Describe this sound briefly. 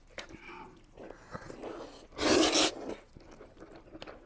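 Chewing and crunching of food: many small crisp clicks.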